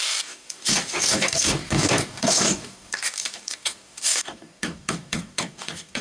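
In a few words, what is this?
circular saw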